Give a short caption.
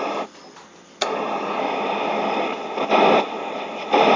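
Zenith portable multiband radio giving static and hiss as it is tuned between stations, with no programme coming through.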